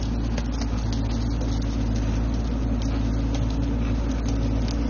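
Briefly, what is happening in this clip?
Bobcat mini excavator's diesel engine running steadily under load while its bucket pushes into a pile of uprooted trees and brush, with scattered crackling and snapping of branches.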